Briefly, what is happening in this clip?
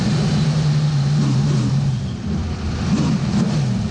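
Late model race car's V8 engine running hard at racing speed, heard from the right front corner of the car.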